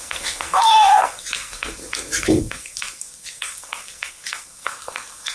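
A kitten suckling milk from a small nursing bottle: faint, rhythmic wet clicks about three times a second. A short kitten meow sounds about half a second in.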